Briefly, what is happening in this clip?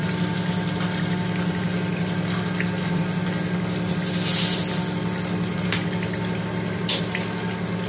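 SPU-40 screw oil press running, its 2.2 kW electric motor and gearbox humming steadily as the screw presses sunflower seeds.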